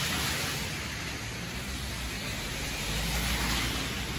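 Street traffic on a wet road: a steady hiss of tyres on the wet asphalt with a low engine rumble that swells in the second half as vehicles pass close by.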